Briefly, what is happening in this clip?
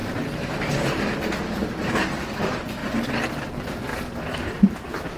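A train running past, heard as a steady rumble with faint scattered clicks.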